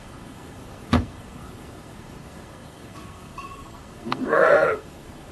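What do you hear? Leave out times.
Sheep bleating.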